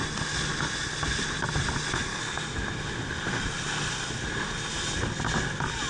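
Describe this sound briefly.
Small ferry boat under way: its engine running steadily under the rush of water and wake, with wind buffeting the microphone. A few short thumps break through now and then.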